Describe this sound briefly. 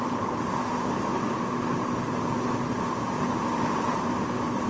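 Yamaha YZF600R Thundercat's inline-four engine holding a steady highway cruise under a constant rush of wind.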